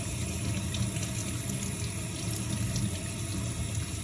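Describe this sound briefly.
Water running steadily from a pull-down kitchen sprayer, pouring over a dog's back and splashing into a stainless steel sink.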